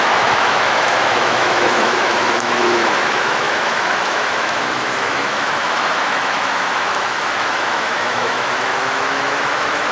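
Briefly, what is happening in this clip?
Steady rain falling, an even hiss, with a couple of brief sharp clicks.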